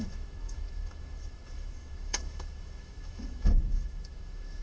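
Wet clothes being handled and hung on a rod to dry in a truck cab: a few sharp clicks, and a louder knock with a thud about three and a half seconds in, over a low steady rumble.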